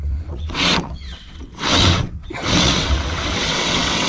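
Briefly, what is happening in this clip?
Power drill driving a self-tapping screw into steel tubing.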